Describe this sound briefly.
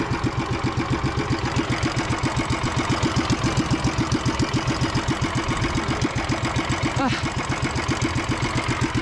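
Small engine of a motorized banca running steadily under way, with a fast, even chugging beat. A wooden part of the drive has come loose and is being held down by foot so it does not fly off as it turns.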